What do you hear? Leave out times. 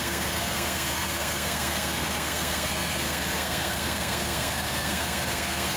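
Large sawmill band saw running steadily, its motor humming, while the blade cuts lengthwise through a log with a continuous hiss; the hiss changes character a few times as the cut goes on.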